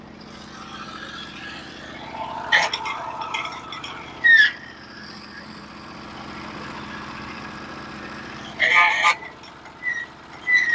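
Norwood HD36v2 portable band sawmill's engine running steadily while the band cuts through a red oak log, run dry without water lubrication. A few short, sharp clatters and squeaks break in about two and a half, four and a half and eight and a half seconds in and again near the end.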